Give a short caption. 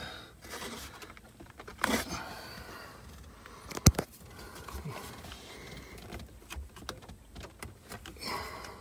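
Hands working in the plastic lower dash panel, fitting a replacement flasher relay and its harness connector: scattered scraping, rustling and small clicks.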